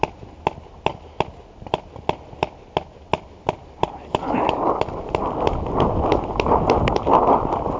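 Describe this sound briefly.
Paintball markers firing.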